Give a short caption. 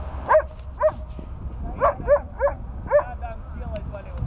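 A dog barking.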